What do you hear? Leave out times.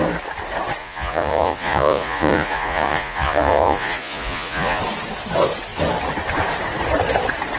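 Hunting dogs barking and growling as they fight a caught wild boar, over a constant noisy background of the struggle.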